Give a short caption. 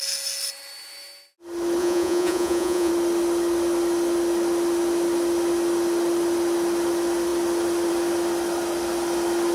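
Handheld rotary tool with a small abrasive bit whining steadily as it grinds the metal body of an antique meat grinder, with gritty scraping that breaks off briefly a few times.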